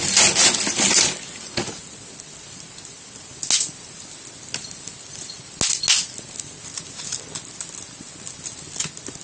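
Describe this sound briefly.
Fire crackling in an irori hearth.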